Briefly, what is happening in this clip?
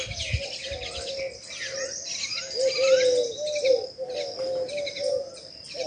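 Many birds chirping and calling at once, high chirps and trills over a low call that repeats again and again.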